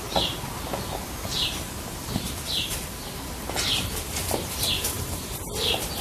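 A small bird chirping faintly in the background: short high chirps repeated about once a second, with a few soft clicks in between.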